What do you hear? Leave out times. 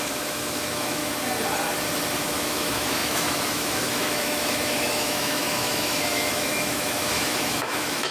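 Hammer striking a bearing driver to seat a new bearing into a Pottinger Terra Disk hub.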